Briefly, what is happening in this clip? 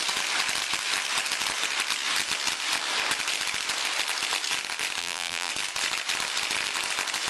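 Strings of Chinese firecrackers going off nonstop in a dense, rapid crackle of small bangs.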